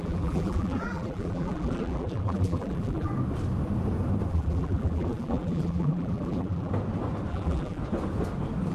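Tram running along street track, heard from inside the passenger car: a steady low rumble of wheels and running gear, with scattered clicks and knocks from the rails.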